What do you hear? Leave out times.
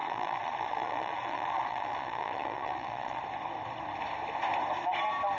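Steady outdoor rushing background noise by a river.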